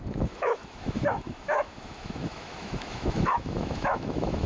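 Doberman barking at the surf: a string of about six short, excited barks that drop in pitch, over a steady hiss of wind and waves.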